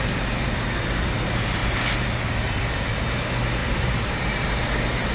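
Kia Bongo III truck engine idling with a steady low hum, with a brief hiss about one and a half seconds in.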